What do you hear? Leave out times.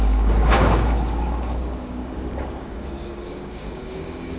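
Road traffic at a busy intersection.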